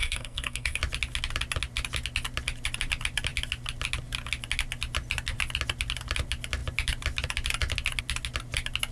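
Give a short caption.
Typing on a TKC Portico68 BL mechanical keyboard with Tecsee Eminence linear switches, slightly factory-lubed, and GJ Nautilus Cherry-profile keycaps.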